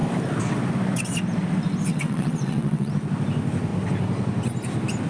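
Steady low rumble of road traffic, with a few short, high, squeaky chirps about half a second in, around one and a half seconds in, and near the end.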